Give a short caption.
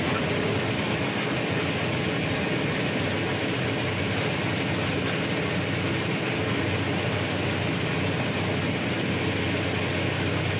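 Heavy diesel engine of earthmoving machinery running at a steady, even drone.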